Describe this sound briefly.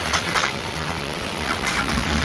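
Benelli Cafe Racer 1130's inline three-cylinder engine being started: uneven cranking with irregular sharp pops.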